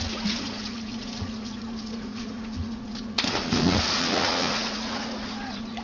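A person jumping into a swimming pool: a sudden loud splash a little over three seconds in, followed by about a second and a half of churning water.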